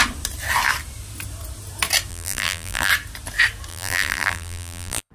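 Steel spoon scraping wet ground chutney paste out of a stone grinding mortar, in short repeated scrapes with light metallic clinks. It cuts off suddenly near the end.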